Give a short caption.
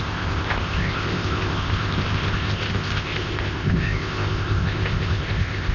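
Suzuki outboard motor running steadily, with low wind rumble on the microphone and a few light clicks.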